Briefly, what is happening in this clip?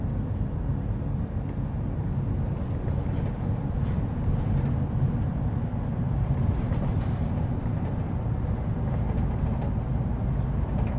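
Scania CN230UB single-deck bus on the move, heard from inside the passenger cabin.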